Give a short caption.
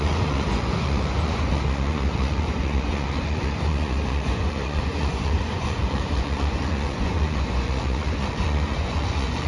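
Freight train passing close by. The rumble builds as it approaches.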